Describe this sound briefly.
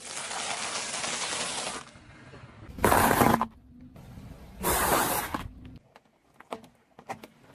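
A car tyre crushing objects on asphalt.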